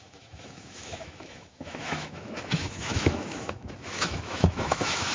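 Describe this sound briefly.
Plastic bubble wrap being handled and pulled away, rustling and crinkling with many small crackles.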